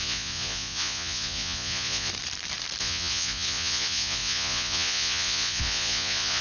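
Grass and brush fire burning: a steady hiss thick with fast, irregular crackles and pops.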